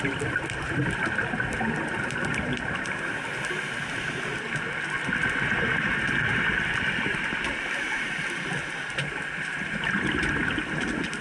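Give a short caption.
Underwater sound through a dive camera's housing.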